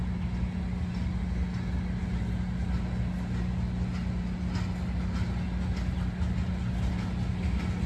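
Tank cars of a long mixed freight train rolling past: a steady rumble of steel wheels on rail with a steady low hum and a few sharp clicks.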